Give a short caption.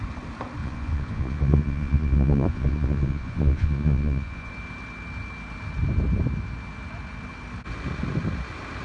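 Fire-service crane truck's diesel engine running steadily at idle, a low steady hum.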